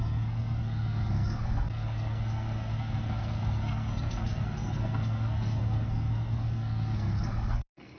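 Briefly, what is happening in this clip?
Shantui crawler bulldozer's diesel engine running steadily under work, with scattered light clanks.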